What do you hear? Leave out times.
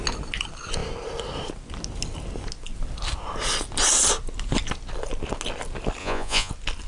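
Close-miked chewing of spicy stir-fried instant noodles (Buldak-bokkeum-myeon): continuous wet smacking and mouth clicks as mouthfuls are chewed, with a few louder slurps of noodles.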